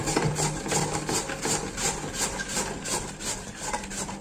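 Red cabbage being shredded on a V-blade mandoline slicer: even, repeated scraping strokes as the cabbage is pushed over the blades, about three a second.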